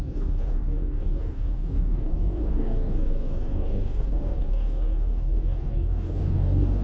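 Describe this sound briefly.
Car heard from inside the cabin while being driven slowly: a steady low rumble of engine and road noise, with a faint engine tone that rises and falls in pitch.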